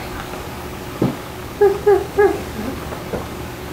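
A child's voice, faint: one short falling note, then three short quick hummed notes in a row about two seconds in.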